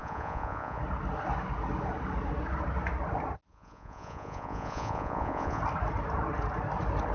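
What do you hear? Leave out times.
Steady outdoor background.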